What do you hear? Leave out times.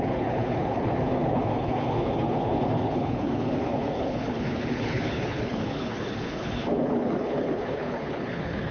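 Jet engine and airflow noise heard inside an F/A-18 Hornet's cockpit during formation flight: a loud, steady, dense rush, heaviest in the low and middle range.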